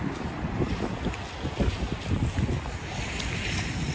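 Wind blowing on the microphone in uneven gusts, strongest in the middle, with a soft hiss near the end.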